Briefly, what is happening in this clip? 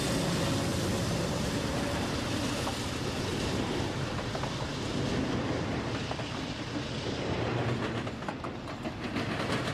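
Norfolk Southern freight train passing close by.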